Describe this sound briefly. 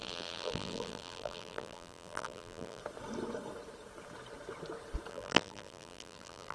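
Underwater sound of spinner dolphins.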